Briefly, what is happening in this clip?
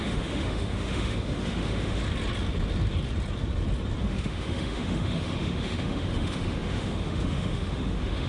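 Steady running rumble of trains in motion, heard from a carriage window as two trains run side by side.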